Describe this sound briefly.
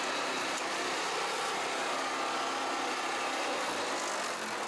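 Engine and belt-driven spray pump of a riding pesticide sprayer running with a steady mechanical chatter.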